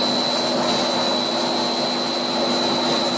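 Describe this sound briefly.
Monolayer blown-film extrusion line running steadily: an even machine hum and rushing air, with a constant high whine over it.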